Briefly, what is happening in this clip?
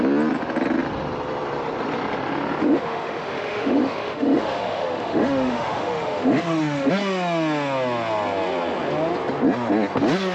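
Dirt bike engine revving repeatedly, its pitch climbing and dropping again and again as it accelerates and backs off.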